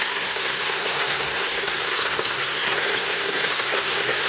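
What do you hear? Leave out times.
Spring water running steadily down a rock face, an even, continuous splashing rush.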